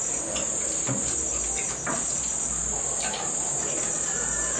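Steady high-pitched insect chirring, with a few faint clicks: about a second in, at two seconds, and near the end.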